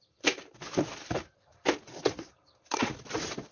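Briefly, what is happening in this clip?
Handling of packaging while fan parts are taken out of a cardboard box: five irregular bursts of cardboard scraping and plastic wrap crinkling, with light knocks.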